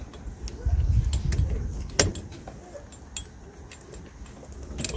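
Brake caliper piston rewind tool being turned by hand in a rear brake caliper, its metal handle and threaded shaft clicking and clinking irregularly as the piston is wound back, with one sharp click about one and a half seconds in.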